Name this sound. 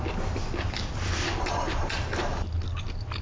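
chewing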